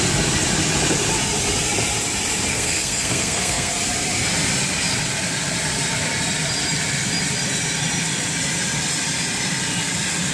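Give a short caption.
Unrebuilt Bulleid Battle of Britain class steam locomotive 34070 Manston passing close by with a loud, steady hiss of steam.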